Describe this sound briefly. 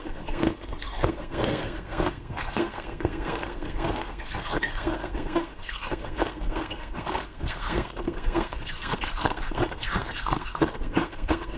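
Frozen matcha ice being bitten and chewed close up: a dense, irregular run of sharp crunches and cracks.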